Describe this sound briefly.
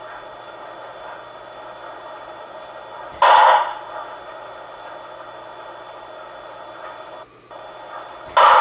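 A small child's short cries coming through a baby monitor's speaker over its steady hiss.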